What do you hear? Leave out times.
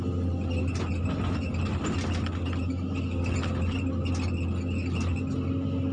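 Zoomlion hydraulic excavator's diesel engine running steadily under load while the bucket digs into earth and rock, with scattered scraping and clattering of stones.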